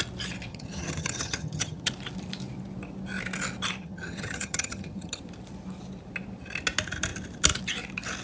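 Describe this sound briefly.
Snap-off utility knife blade carving and chipping into an old bar of soap, in a run of crackly scraping strokes as flakes break away, with a few sharp clicks.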